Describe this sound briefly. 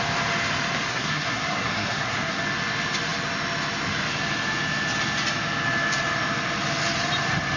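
Heavy road-construction machinery engines running steadily.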